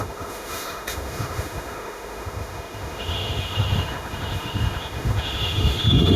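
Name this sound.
bird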